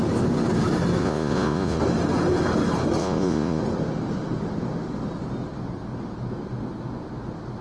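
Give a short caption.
Freight train of Uacns covered hopper wagons rolling past close by, wheels clattering over the rails.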